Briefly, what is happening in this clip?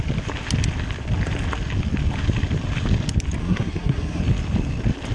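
Mountain bike ridden fast down a rough singletrack: wind buffeting the microphone over a constant rumble from the tyres, with scattered sharp clicks and knocks from the trail and the bike.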